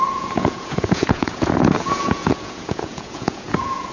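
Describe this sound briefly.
A pack of Russian hounds baying in the distance while running a hare.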